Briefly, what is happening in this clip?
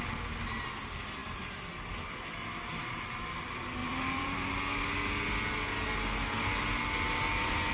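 Yamaha snowmobile engine running under way, heard from the rider's seat.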